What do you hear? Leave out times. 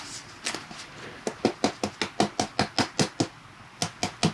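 Light, rapid tapping on a rigid plastic trading-card top loader while a card is worked down into it: a single tap.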